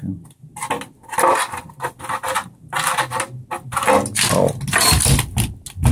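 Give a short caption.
A thin, clear polycarbonate RC car body shell being handled and flexed, crinkling and crackling irregularly.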